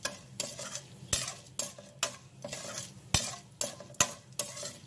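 Mustard seeds with urad and chana dal frying in hot oil in a steel pan: a sizzling hiss broken by sharp, irregular pops and clicks, about two a second, as a perforated steel spatula stirs the tempering.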